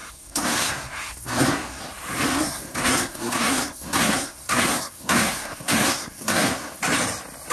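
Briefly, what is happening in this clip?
Plastic pans scooping into a heap of chickpea seed and DAP fertilizer granules and tipping it back, mixing it by hand.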